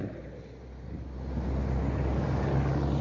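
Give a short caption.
Road traffic driving past one after another, several vehicles swelling and fading over a steady low engine rumble.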